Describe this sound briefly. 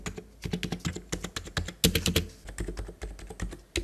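Typing on a Cox Endeavour electro-capacitive (non-contact) tenkeyless keyboard with PBT keycaps.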